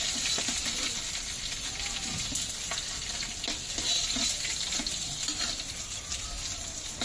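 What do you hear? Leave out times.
Hot oil sizzling faintly in a metal wok after fish has been fried in it, with a metal spatula scraping and clicking against the pan now and then.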